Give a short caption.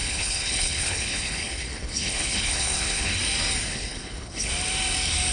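Corded electric drill boring holes through PVC pipe, five separate runs of a high-pitched whine.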